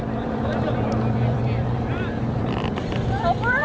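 Sideline sound at a girls' youth soccer match: scattered calls from players and spectators over a steady low mechanical hum, with a loud high-pitched shout near the end.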